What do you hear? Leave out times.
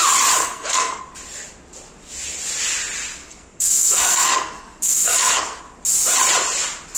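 Airless paint spray gun spraying paint onto a ceiling in short bursts.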